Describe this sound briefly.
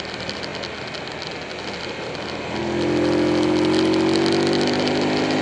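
Buell 1125R's V-twin engine running under way with wind rushing over the microphone.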